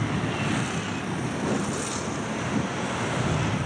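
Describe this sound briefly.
Busy city street traffic: a steady rumble of car and bus engines with tyre noise.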